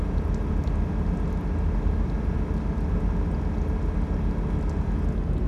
water drips from a hydrant, positioning of a steel girder by using an excavator, some welding
the city, the country & me: november 1, 2013